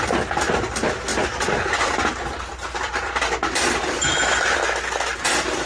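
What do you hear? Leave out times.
Mechanical pachinko machine in play.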